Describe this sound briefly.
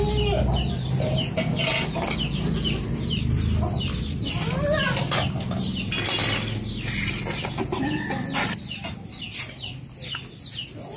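Chickens clucking.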